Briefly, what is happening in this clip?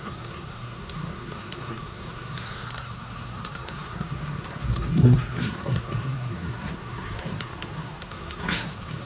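Scattered light clicks of a computer mouse and keyboard.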